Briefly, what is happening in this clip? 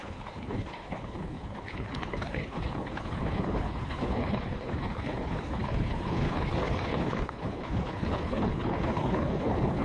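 Wind buffeting the microphone of a camera on a mountain bike riding downhill, over a steady rumble of tyres rolling on a dirt trail, with a few sharp knocks and rattles from the bike.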